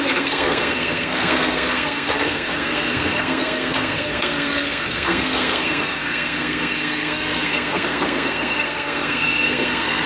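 JCB backhoe loader's engine running steadily as its backhoe arm digs and churns wet clay for brick-making, with a thin steady high whine and several knocks in the first half.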